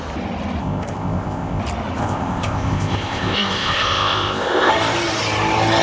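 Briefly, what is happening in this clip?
Performance cars driving past, one accelerating hard.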